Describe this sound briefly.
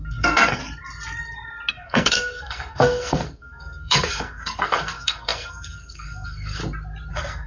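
Close-up eating sounds: wet chewing and mouth smacks, with scattered sharp clicks and taps of a spoon against a bowl.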